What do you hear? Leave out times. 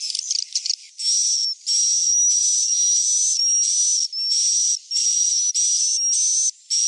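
Swiftlet lure call.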